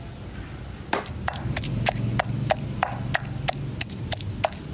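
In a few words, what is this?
mortar and pestle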